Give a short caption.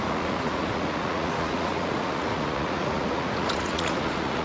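Steady rush of flowing river water.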